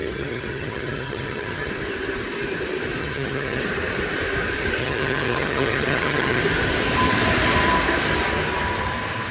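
Koleje Dolnośląskie 45WE (Newag Impuls) electric multiple unit passing close by: a steady rumble of wheels on rails with a thin high tone above it. It grows louder to a peak about seven and a half seconds in, then fades.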